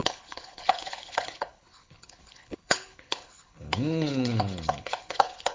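A spoon stirring a thick relish of ketchup, mustard and diced pickles in a stainless steel bowl: irregular clinks and wet scrapes of the spoon against the metal. About three and a half seconds in, a short low tone rises and then falls in pitch for about a second.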